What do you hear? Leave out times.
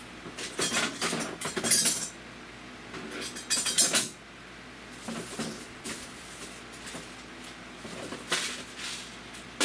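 Irregular clanks, knocks and scrapes of hand tools and metal parts being worked on in a truck's engine bay, in clusters.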